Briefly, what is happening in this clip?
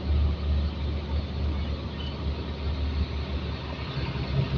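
Truck diesel engine running under way, heard from inside the cab as a steady low drone over road and cab noise.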